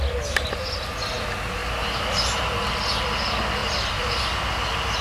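Birds chirping repeatedly over the low, steady rumble of a distant Romanian LDH diesel-hydraulic locomotive approaching, with a faint steady whine coming in about two seconds in.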